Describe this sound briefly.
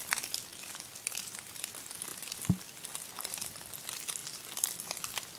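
Footsteps crunching and crackling through dry fallen leaves and twigs, a scatter of small snaps.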